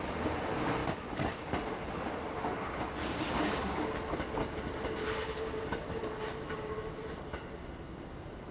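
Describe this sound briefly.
Sanyo Electric Railway electric train passing close by, its wheels clacking over rail joints.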